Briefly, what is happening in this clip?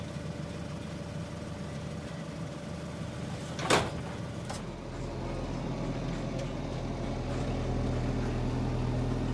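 Fendt 311 Vario tractor running, heard from inside the cab.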